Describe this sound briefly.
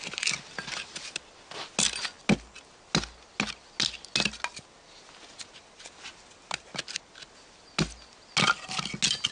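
Hatchet splitting firewood into kindling: a series of sharp wooden chops and cracks at irregular intervals.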